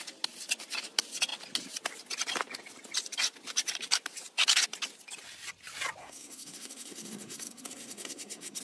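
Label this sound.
trowel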